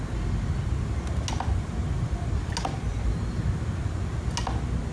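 Sharp plastic clicks from a pistol-grip RC transmitter's controls being worked by hand: four quick double clicks, spaced about one and a half to two seconds apart, over a low steady hum.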